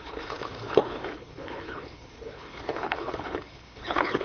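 Small 1:18-scale RC rock crawler's tyres and hard plastic body scraping and clattering over rocks and driftwood, in bursts of clicks about a second in, around three seconds and again near the end.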